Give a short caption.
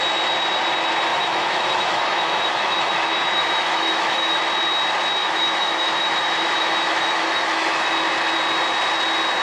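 Boeing 767-300's twin turbofan jet engines running as the airliner taxis in.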